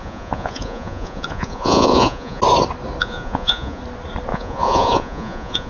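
Slurping sips of a purple-rice fermented rice wine (jiuniang) and yogurt dessert drunk from a glass mug: a long slurp about one and a half seconds in, a short one right after, and another about four and a half seconds in, with small clicks of a metal spoon against the glass between them.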